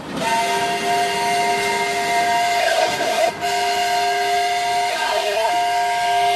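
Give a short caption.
Case steam traction engine running in a steady noisy clatter.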